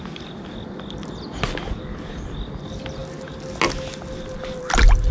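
Handling noises from a freshly caught black sea bream and the fishing gear: a few soft knocks and rustles, then a louder low rumble near the end.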